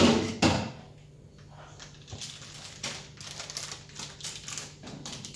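Two sharp knocks about half a second in, then a quick, continuous crinkling and crackling of a plastic packet being handled and folded.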